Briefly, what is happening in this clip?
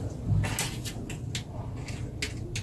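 Scattered light clicks and knocks of a screwdriver and gloved hands working the metal fittings and hose clamps on a Yanmar marine diesel's turbocharger.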